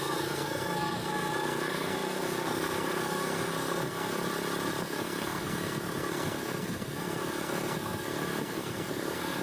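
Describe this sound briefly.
Apollo 125cc pit bike's single-cylinder four-stroke engine pulling under way.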